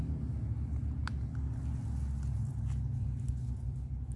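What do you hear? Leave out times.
A low, steady engine-like rumble that slowly fades, with a few faint ticks of hens' beaks dipping into a water bowl.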